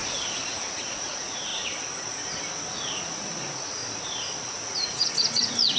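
Outdoor insect chorus: a steady, high, pulsing trill of about six pulses a second, with a few short, high, falling chirps near the end.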